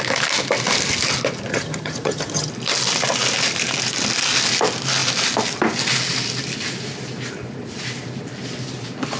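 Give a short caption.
Sealed trading-card hobby boxes being handled on a table: cardboard boxes knocking, tapping and sliding, with plastic wrap crinkling.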